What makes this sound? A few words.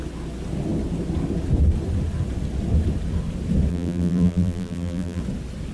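thunder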